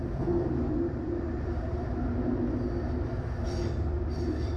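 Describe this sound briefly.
Silver Fern diesel railcar running steadily through a rock tunnel, heard from the driver's cab: a continuous low engine drone with wheel-on-rail noise.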